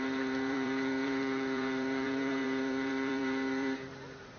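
A steady hum of several pitches held at once, which cuts off suddenly about four seconds in.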